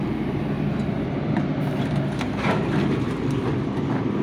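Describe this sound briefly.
Heavy diesel engine running steadily at idle.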